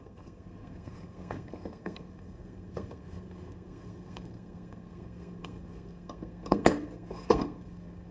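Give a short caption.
Metal parts and tools clinking and clanking while a motorcycle's rear axle assembly is being refitted.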